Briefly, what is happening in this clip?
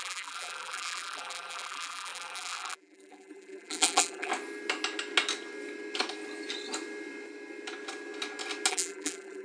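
Small CNC bench mill drilling an aluminium plate.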